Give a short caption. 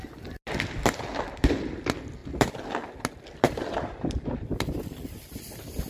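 Fireworks crackling and popping.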